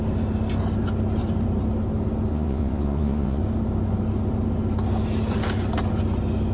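Steady low hum of a car idling, heard from inside the cabin, with a faint held tone over it. A few faint clicks or rustles come near the end.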